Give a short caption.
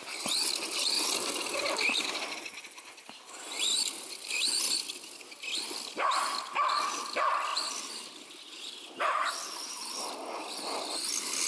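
Shetland sheepdog barking in short bursts while chasing a small RC car, whose motor whines up and down in spurts as it drives.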